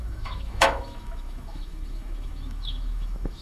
munshausen, cementery, door
Opening the queeky door to the local cementary and walking on the sandy ground.
Munshausen, Friedhofstor
Öffnen der quietschenden Tür des lokalen Friedhofs und Laufen auf dem sandigen Boden.
Munshausen, portail du cimetière
Le portail du cimetière du village qui grince en s’ouvrant et des pas sur le sol sablonneux.
Project - Klangraum Our - topographic field recordings, sound objects and social ambiences
Munshausen, Luxembourg, 12 July 2011